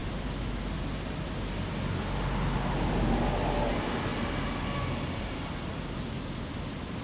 Cicadas sound, sound of the waves, In the parking lot
Zoom H2n MS+XY